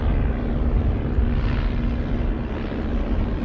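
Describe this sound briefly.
De Havilland Tiger Moth biplanes flying over, their four-cylinder Gipsy Major engines and propellers running together as several overlapping engine tones.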